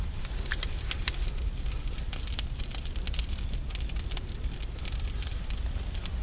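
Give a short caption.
A burning tinder bundle of dry grass and small twigs crackling and rustling: a quick, irregular string of sharp snaps as the bundle is handled and set down.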